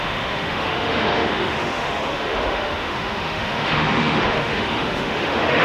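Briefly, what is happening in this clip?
Boeing 737-800 jet airliner's twin CFM56 turbofan engines at takeoff power during the takeoff roll.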